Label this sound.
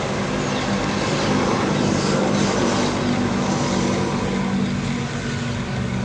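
engine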